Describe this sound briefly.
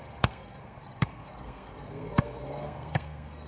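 Basketball bouncing on a concrete court.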